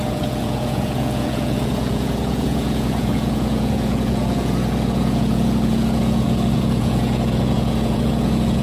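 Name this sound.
barge engine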